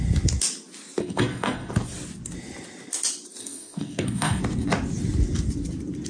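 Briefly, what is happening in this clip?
Irregular sharp clicks and small clatter as ball bearings are pressed by hand into roller holders and the small parts are handled.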